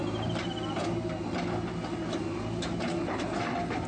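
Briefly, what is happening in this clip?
JCB backhoe loader's diesel engine running steadily while the rear digging arm works, with repeated sharp knocks and clanks from the bucket and arm scattered through the digging.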